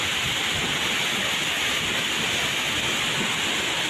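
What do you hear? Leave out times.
Heavy rain pouring in a strong windstorm, a steady hiss of rain and wind.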